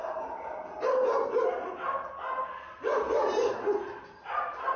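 A dog barking in repeated bursts of a few quick barks: about a second in, again around three seconds, and again shortly before the end.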